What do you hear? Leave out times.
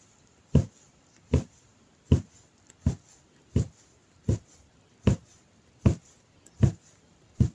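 Punch needle stabbing yarn through fabric stretched taut on a frame.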